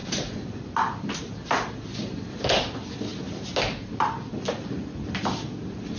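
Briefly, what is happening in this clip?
Ping-pong ball batted back and forth between a rubber-faced table-tennis paddle and a cat's paws.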